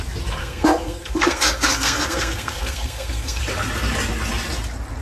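Water from a bucketful thrown on a shed roof running through a plastic gutter and downpipe and splashing onto a wheelie-bin lid. A sharp knock comes about a second in, then a burst of splashing that settles into a steady rush of water.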